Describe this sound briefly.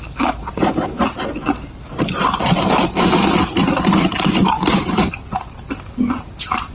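Hard ice being bitten and crunched in the mouth, close up: rapid sharp cracks and crunches come in several clusters, with quieter chewing between them.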